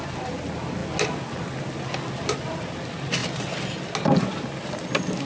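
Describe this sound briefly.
Beef, egg and onion frying in a pan.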